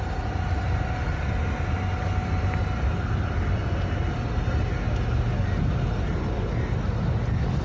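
Steady low rumble of a small abra boat under way on a calm canal, with a faint steady whine running through it.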